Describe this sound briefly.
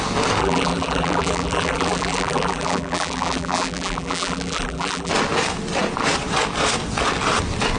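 Gloved hands massaging shampoo lather into wet hair and scalp. It begins as a continuous rubbing.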